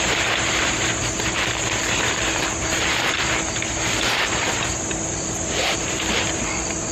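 Fabric carry bag rustling and scraping in irregular bursts as a folded camping chair is worked into it and the drawstring is pulled near the end. A steady high trill of insects runs underneath.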